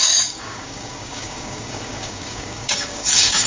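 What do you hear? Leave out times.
Metal spoon stirring liquid in a stainless steel saucepan, scraping and clinking against the pan in irregular runs with short pauses.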